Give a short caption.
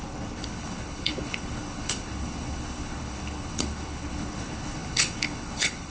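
Sharp mechanical clicks from a brass butane jet torch lighter insert being worked by hand: a few spaced clicks.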